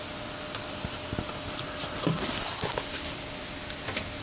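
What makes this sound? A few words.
camera handling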